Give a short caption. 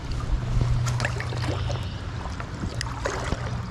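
Shallow creek water flowing and sloshing, over a steady low rumble, with scattered light clicks and knocks.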